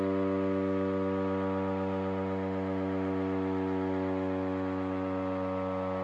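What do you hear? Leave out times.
Air raid siren sounding a long, steady wail made of several tones together, slowly sinking in pitch. It is sounding the city's curfew signal.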